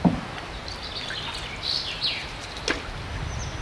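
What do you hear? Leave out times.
Wooden canoe paddle stroking through calm canal water, water dripping and trickling off the blade, with five short sharp sounds from the strokes.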